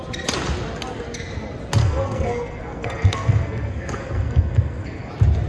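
Badminton rally: shuttlecock struck by rackets with sharp cracks about every second, among thudding footfalls and brief shoe squeaks on the court.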